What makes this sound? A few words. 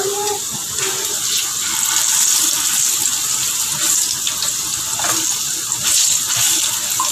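frying food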